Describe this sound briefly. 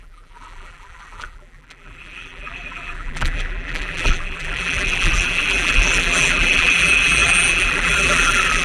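Skis sliding and scraping over firm snow on a fast downhill run, with wind rushing over the camera's microphone.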